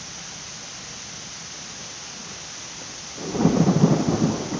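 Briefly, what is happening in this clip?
Steady hiss of a heavy rain downpour, with thunder rumbling low.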